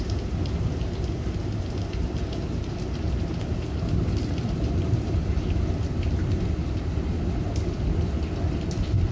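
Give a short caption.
Heavy rain falling steadily, with scattered individual drops ticking close by.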